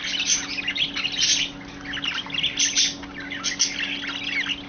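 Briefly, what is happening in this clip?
Parakeet (budgerigar) chicks chirping and squawking in dense, rapid short calls, typical of chicks begging to be fed by the adult male. A steady low hum runs underneath.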